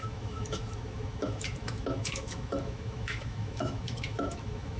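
Silicone spatula scraping thick cooked pudding out of a metal saucepan into a stainless steel mixing bowl: a string of light, irregular taps and wet squishes as the spatula knocks the pan and the custard drops.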